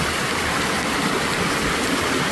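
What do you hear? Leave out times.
Fountain water falling and splashing in a steady rush.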